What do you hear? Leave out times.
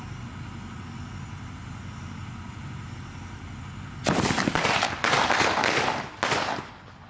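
A 'signal rocket' sky-shot firework going off.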